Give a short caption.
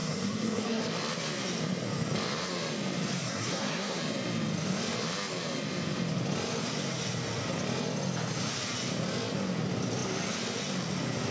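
Several classic racing motorcycle engines running together and being revved, their overlapping revs rising and falling.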